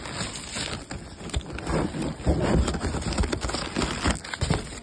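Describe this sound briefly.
Bubble wrap and plastic packaging crinkling and rustling as it is pulled off an item by hand, with the scraping and knocking of a cardboard box being handled.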